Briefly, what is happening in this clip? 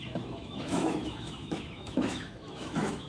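Domestic fowl clucking and chirping, a dense run of short falling calls.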